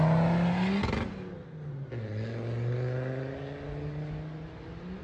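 Land Rover Defender engine accelerating as it drives by, its note rising in pitch. About a second in it cuts to a second, quieter pass with the engine note climbing again.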